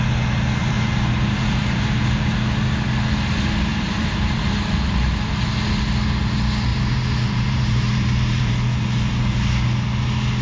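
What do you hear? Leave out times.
Claas Lexion 430 combine harvester running under load while threshing rapeseed: a steady, loud engine and machinery drone with a deep hum.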